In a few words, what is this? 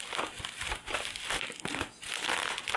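bubble wrap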